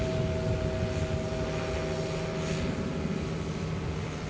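Engine and propeller of a large radio-controlled Udet U 12 Flamingo scale biplane flying overhead: a steady drone that grows slowly fainter.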